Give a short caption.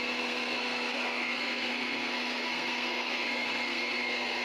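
A steady whirring hum with several fixed tones over a hiss, like a small electric motor or fan running.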